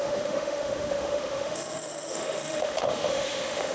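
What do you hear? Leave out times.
Riding noise from a bicycle on the road.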